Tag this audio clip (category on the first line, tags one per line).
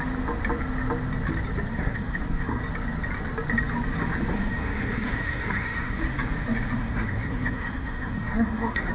Soundscapes > Nature
data-to-sound
raspberry-pi
alice-holt-forest
sound-installation
phenological-recording
Dendrophone
natural-soundscape
weather-data
nature
field-recording
modified-soundscape